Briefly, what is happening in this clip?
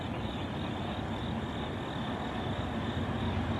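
A Norfolk Southern freight led by a GE C44-9W and an EMD SD70M diesel-electric locomotive approaches at about 49 mph.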